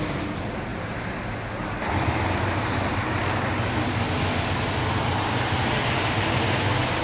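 Traffic on a rain-wet road: steady tyre hiss from passing cars, with a low engine hum that comes in louder about two seconds in.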